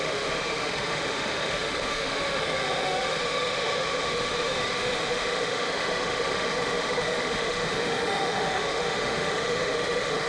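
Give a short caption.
A CNC router running a laser-engraving pass with its dust extraction on: a steady whirring, vacuum-like hiss with a thin steady whine above it and no change in pace.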